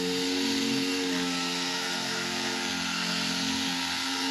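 Air-powered cutting tool running steadily at full speed, loud, with a strong hiss of air. It is cutting the side bolster off a race seat.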